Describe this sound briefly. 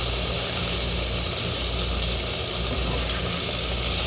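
Bacon sizzling steadily in a frying pan.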